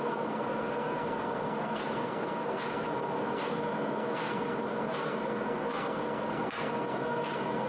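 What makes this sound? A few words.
welding machine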